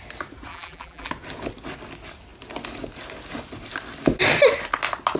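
Frozen Capri Sun foil juice pouch crinkling and tearing as it is cut and pried open with a knife: a string of short rustles and crackles, busiest and loudest about four seconds in.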